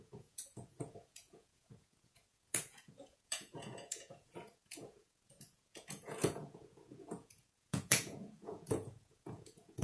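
Plastic K'nex rods and connectors clicking and snapping as they are pressed together, in scattered irregular clicks with soft handling rustle between them. The sharpest snaps come about two and a half and seven and a half seconds in.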